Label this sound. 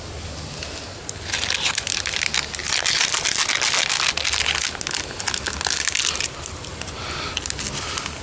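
food packet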